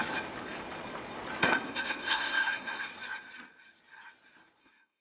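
Wooden chopsticks scraping and stirring lemon-juice salt in a nonstick frying pan over low heat, drying it to a powder, with a couple of sharper scrapes; the sound fades away about three and a half seconds in.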